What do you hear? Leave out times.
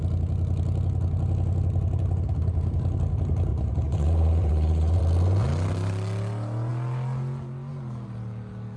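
Drag cars' engines revving and accelerating hard, loud, with the engine pitch climbing and dropping several times.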